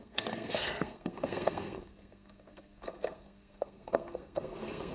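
A screw being turned by hand to fix a spool-holder bracket to the back of a 3D printer, with scattered small clicks and rustling of hands on the parts. The sounds go quiet for a couple of seconds in the middle.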